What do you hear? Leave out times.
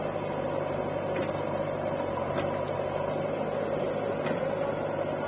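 Diesel engines of a JCB 3DX backhoe loader and a John Deere 5045D tractor running steadily, with no revving or changes in pitch.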